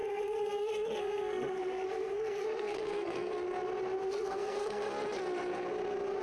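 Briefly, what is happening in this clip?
A pack of Turismo Carretera race cars passing at full throttle, their engines blending into one loud, steady note.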